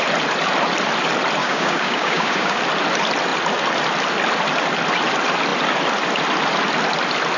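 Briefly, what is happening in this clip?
Shallow river flowing over a stony bed: a steady, even rush of water.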